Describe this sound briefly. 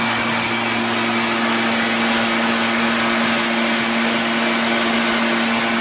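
Backpack leaf blower engine running steadily at high speed with the rush of air from the tube.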